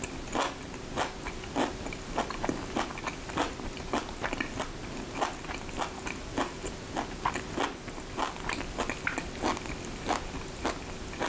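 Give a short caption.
A person chewing crunchy food close to the microphone.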